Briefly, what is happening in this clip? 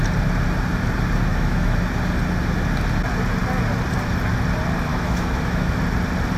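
An engine runs steadily with a continuous low drone, under indistinct voices.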